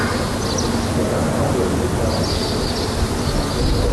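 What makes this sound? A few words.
outdoor ambience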